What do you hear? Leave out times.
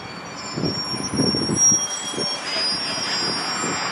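Freight cars rolling past, with steady rail rumble and wheel flanges squealing in short high-pitched tones.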